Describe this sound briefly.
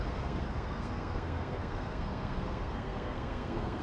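City street traffic: cars and engines running by in a steady rumble.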